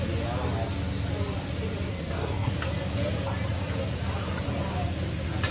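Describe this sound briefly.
Food sizzling on a hibachi flat-top griddle while a metal spatula scrapes and pushes it, with a couple of brief taps. Background chatter and a steady low hum run underneath.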